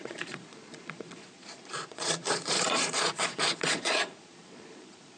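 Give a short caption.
Table knife sawing and scraping against a plate in a quick run of strokes, cutting into a chili pepper to get its seeds out.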